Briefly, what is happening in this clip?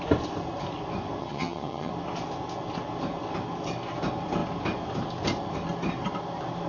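Hand hammering and knocking on plywood: irregular sharp taps, at times in quick runs of several strikes, over a steady hum.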